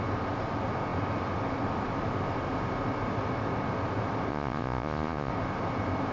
fand and air conditioners are working at full power in this heat
Lithuania